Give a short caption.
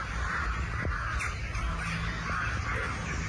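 Large circling flock of corvids calling at once: a dense, continuous chatter of overlapping caws.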